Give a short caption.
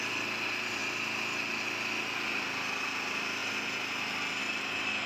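Blaw-Knox asphalt paver's engine running steadily at close range as it lays asphalt, with the tipper truck feeding its hopper.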